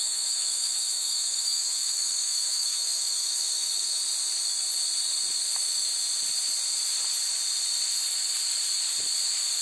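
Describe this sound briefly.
A steady, high-pitched chorus of insects droning in the trees.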